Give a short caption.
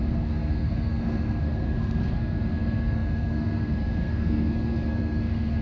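Airbus A320 turbofan engines and airflow heard inside the cabin during the climb after takeoff: a steady deep drone with a constant high whine riding over it.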